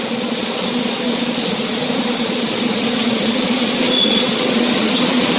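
Spanish regional passenger train at the platform pulling slowly away, a steady hum of its running gear and equipment that grows gradually louder. There is one sharp click just after the start.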